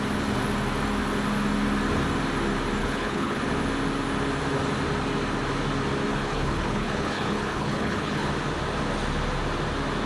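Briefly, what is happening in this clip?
Steady factory machinery drone with a low hum and a faint high whine, broken by a few sharp clicks or knocks.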